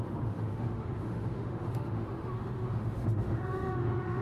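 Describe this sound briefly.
Steady road and engine rumble inside a moving car's cabin at highway speed.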